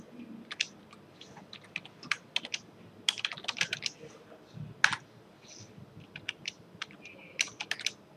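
Typing on a computer keyboard: irregular keystrokes, some single and some in quick runs, with the densest run about halfway through.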